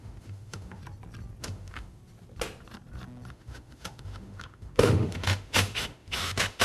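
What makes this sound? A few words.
cordless drill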